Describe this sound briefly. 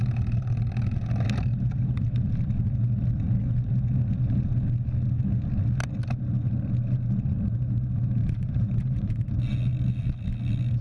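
Steady wind and road rumble on a bike-mounted action camera as a mountain bike rolls along a rough asphalt road.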